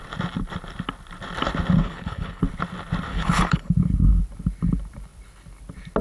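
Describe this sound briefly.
Cocker spaniel right up at the action camera's microphone, sniffing and licking at a hand, with irregular knocks and rustles as the camera is jostled on the grass.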